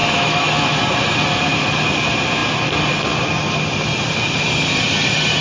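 Chalk scratching on a blackboard as a word is written, over a steady low hum, with two light taps of the chalk a little past halfway.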